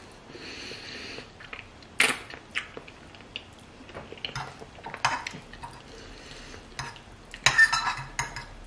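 Metal fork clinking and scraping against a ceramic plate as spaghetti is twirled and eaten, in scattered sharp clinks, the loudest about two seconds in and a quick cluster near the end. About half a second in there is a short hissing slurp of noodles.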